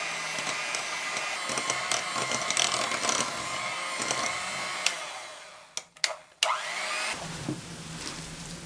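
Electric hand mixer whipping heavy cream firm in a glass bowl, a steady motor hum that winds down and stops about five and a half seconds in, followed by two short clicks.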